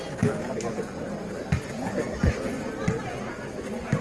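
A volleyball bouncing on the hard court between rallies: a few separate dull thumps at uneven gaps, the first the loudest, over faint crowd voices.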